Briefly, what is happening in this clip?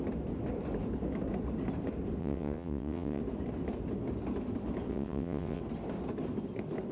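Steam-hauled coal train crossing a steel girder bridge.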